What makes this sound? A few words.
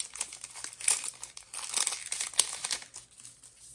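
card pack wrapper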